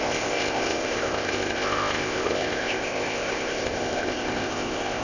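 Eurocopter EC135 air ambulance helicopter lifting off and hovering low. Its rotor and turbine run steadily, with a steady high whine on top.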